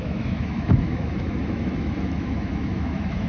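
Work vehicle's engine running steadily, heard from inside the cab as a low rumble, with a single sharp knock about half a second in.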